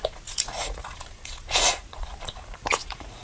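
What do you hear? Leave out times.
Close-up eating sounds: a person chewing pastry, with irregular sharp crunchy bites scattered throughout, over a low steady hum.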